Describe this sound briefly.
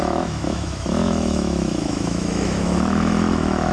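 Enduro motorcycles revving hard off-road. Their engine pitch rises and falls again and again as the throttle is worked.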